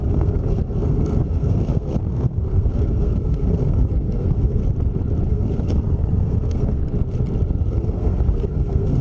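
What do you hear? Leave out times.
Steady wind rushing over the microphone of a camera riding on a moving bicycle, with a low rumble of tyres rolling on asphalt.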